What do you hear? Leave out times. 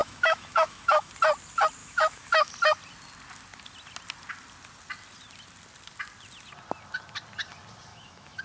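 Wild turkey yelping.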